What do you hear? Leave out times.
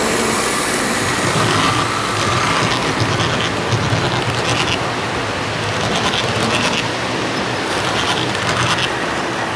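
HO scale model train rolling past: a steady rolling rumble and motor whir from the diesel locomotives, with many small clicks as the metal wheels of the cars pass over the rail joints.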